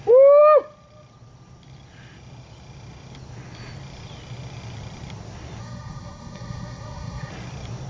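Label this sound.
steer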